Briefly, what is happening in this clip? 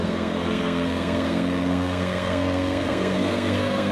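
Antique Farmall tractor engine working hard under load, a steady even drone as the tractor drags the weight-transfer sled slowly down the dirt pulling track.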